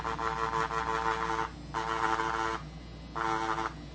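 Rotary tattoo pen motor running off a wireless battery pack: a steady, high buzz that starts and stops three times, first for about two seconds, then about a second, then half a second.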